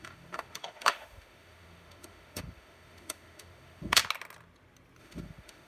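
Light clicks and knocks from working the small centre nut of a quartz wall-clock movement and handling the plastic clock case, fitting the new movement to the dial. A louder clatter comes about four seconds in.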